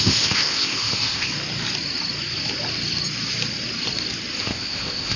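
Goat grazing in tall weeds, with scattered small rustles and tearing ticks of plants as it crops them, and a brief low thudding about a third of half a second in. A steady high insect buzz runs underneath.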